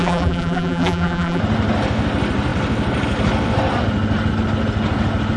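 An engine running steadily, loud and even, with a low hum and a few faint clicks over it.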